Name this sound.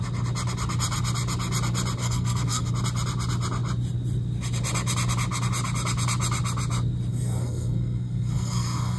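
marker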